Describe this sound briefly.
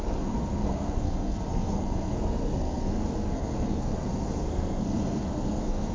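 Car driving on a highway: steady engine and tyre road noise, a low rumble that holds even throughout.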